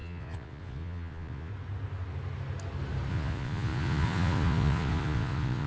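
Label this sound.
animal call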